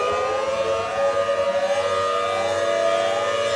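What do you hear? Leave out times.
Emergency-alert siren alarm.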